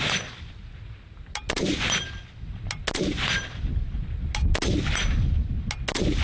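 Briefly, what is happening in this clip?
WBP Fox AK-pattern rifle firing Wolf 7.62x39 steel-case ammunition in slow, aimed semi-automatic shots.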